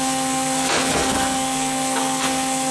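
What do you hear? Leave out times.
Solder paste filling machine running with a steady hum.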